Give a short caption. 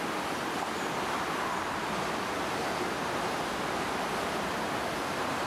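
Steady rushing of a river in spate, swollen by heavy rain, its brown floodwater tumbling over rocks and a weir.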